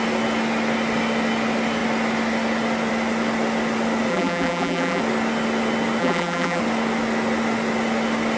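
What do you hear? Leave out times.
Steady whir of an electric appliance's motor and fan pushing air, as from a hair dryer or vacuum cleaner run as white noise: an even rush of air over a constant low hum, with a fainter high whine.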